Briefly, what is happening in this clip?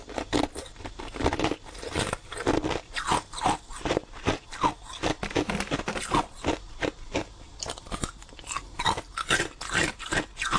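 Close-miked biting and chewing of hard clear ice cubes.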